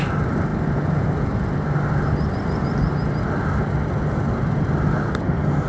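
Steady low rumbling hum of outdoor background noise, with a quick run of about seven faint high chirps a little over one and a half seconds in and a single sharp click near the start and another about four and a half seconds in.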